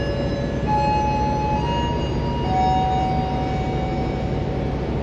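Steady low rumble of trains at a railway station platform. A slow tune of long held notes, changing pitch every second or two, runs over it.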